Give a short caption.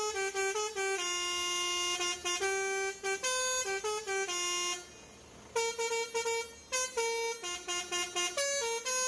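Telolet horn on a Mercedes-Benz Actros truck: a set of pitched air horns playing a tune note by note.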